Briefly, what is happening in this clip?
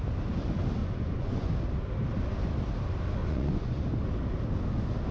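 Steady low rumble of road and wind noise from a car driving at an even speed, with wind buffeting the camera's microphone.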